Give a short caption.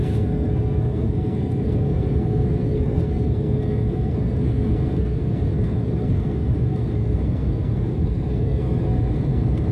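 Embraer 175's twin GE CF34-8E turbofan engines at takeoff power, heard inside the cabin during the takeoff roll.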